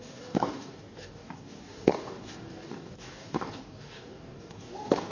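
Tennis ball struck back and forth by rackets in a baseline rally: four sharp hits, evenly spaced about a second and a half apart.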